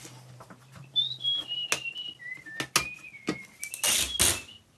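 Someone whistling a short tune of held notes that step downward, with scattered light clicks and knocks from objects handled on a table. Near the end comes a short, louder rustling scrape.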